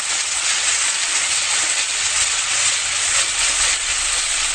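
Spice paste with tomato and turmeric sizzling in hot oil in a kadai as it is fried down, a steady hiss.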